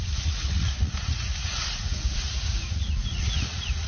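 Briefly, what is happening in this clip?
Dry cut rice straw rustling and crackling as it is gathered by hand into a sheaf, over a steady low wind rumble on the microphone. Late on, a quick run of about ten short high chirps.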